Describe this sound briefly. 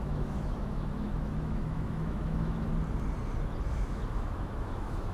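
Steady rumble of traffic crossing the concrete highway bridge overhead.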